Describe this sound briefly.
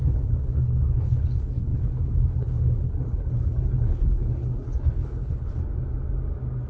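Low road and engine rumble heard inside a moving car's cabin.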